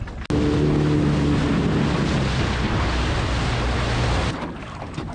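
Small outboard motor running at speed on a small aluminium boat, with a steady engine drone over wind and water rush. It starts abruptly about half a second in and stops abruptly near the end, leaving wind and water noise.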